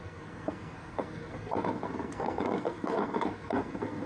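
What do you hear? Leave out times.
Plastic ball clattering and knocking around a Petstages Cheese Chase ball track as a kitten bats at it through the holes.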